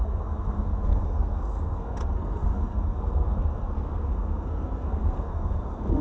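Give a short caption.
Car driving, a steady low rumble of engine and road noise.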